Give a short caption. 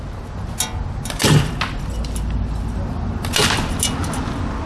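8 mm steel balls from a slingshot hitting an enamelled steel bowl clamped in a small vise.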